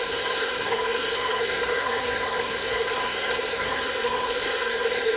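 Electric stand mixer running steadily with an even, constant-pitch motor whine as it beats cooked potatoes, turnips, celery root and onions with butter into a purée.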